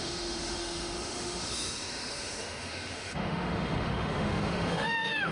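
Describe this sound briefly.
Steady outdoor hiss.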